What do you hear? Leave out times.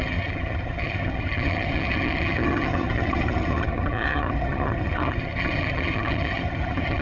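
Wind rushing over a hang glider in flight and buffeting the wing-mounted camera's microphone: a steady, loud wind rumble, deepest in the bass.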